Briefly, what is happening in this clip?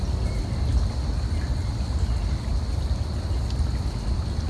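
Stream-side ambience: faint trickling water over a steady low rumble on the phone's microphone, with a thin, steady high hum throughout.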